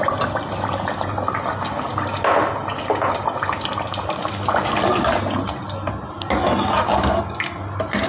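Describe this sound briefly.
Meat stock being poured into a pressure cooker of fried beef masala.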